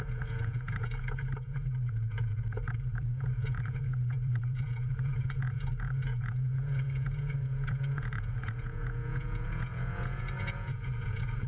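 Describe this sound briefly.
Off-road race car's engine running hard under load, heard from inside the cabin as a loud steady drone, with frequent knocks and rattles from the car crossing rough ground.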